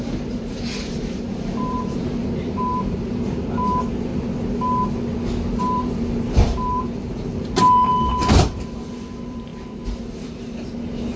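Door-closing warning of a Hamburg U-Bahn DT5 train: six short beeps about a second apart, then a longer beep as the sliding doors shut with a sharp knock. The train's steady hum runs underneath.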